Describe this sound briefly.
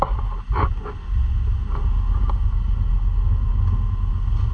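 Jet boat running: a steady low rumble under the ride.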